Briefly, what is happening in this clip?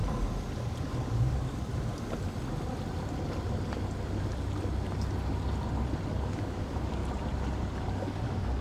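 Outboard boat motor idling at slow speed, a steady low rumble, with water noise over it.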